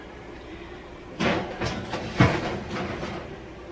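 Oven door being opened and a metal roasting pan of caramel popcorn put into the oven: a few clunks and clatters starting about one and a half seconds in, the sharpest about a second later.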